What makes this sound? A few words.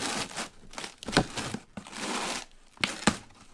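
cardboard box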